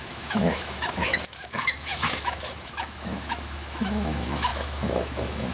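Dogs play-fighting, with short play growls near the start and again in the second half, and a flurry of sharp clicks and scuffling in between.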